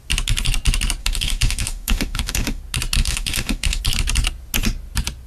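Typing on a mechanical keyboard: a fast, continuous run of key clicks that starts shortly in and stops just before the end.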